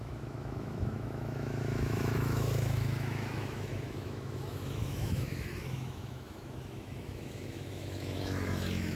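Motor vehicles passing on the road: a low engine hum swells to its loudest about two and a half seconds in, then fades. A motorcycle engine grows louder again as it comes by near the end.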